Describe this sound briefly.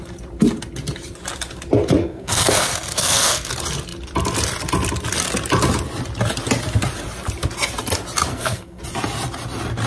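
Unboxing sounds: cardboard packaging rustling and scraping as inserts are pulled from the box, and plastic wrapping crinkling, with a few sharp knocks along the way.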